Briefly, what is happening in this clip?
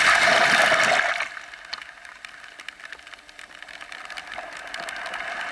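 Hurricane storm surf on a rocky shore.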